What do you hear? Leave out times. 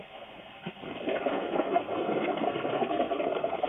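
Scuba diver breathing through a regulator, heard underwater through the camera housing.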